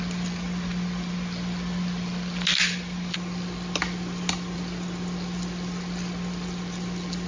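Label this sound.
pepper grinder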